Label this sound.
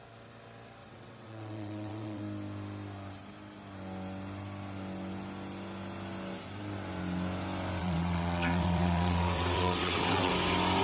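truck engine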